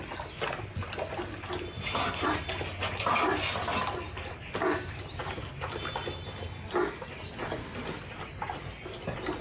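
Labrador eating dry kibble from a stainless steel bowl: irregular crunching, with clinks of kibble and snout against the metal bowl, over a steady low hum.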